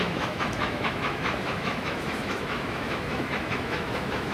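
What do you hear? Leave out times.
A steam locomotive pulls a train away under load.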